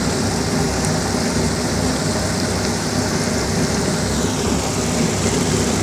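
Thick curry simmering in a wok on the stove, a steady sizzling and bubbling.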